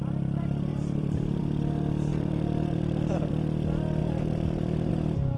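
Honda Astrea Grand's small single-cylinder four-stroke engine running steadily at cruising speed, with wind and road noise.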